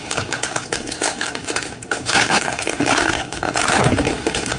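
A 2020 Topps Stadium Club Chrome trading-card pack wrapper being torn open and crinkled by hand. Irregular crackling runs throughout, with louder rustles about two, three and four seconds in.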